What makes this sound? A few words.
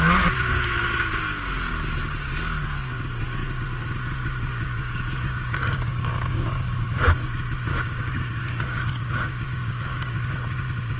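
snowmobile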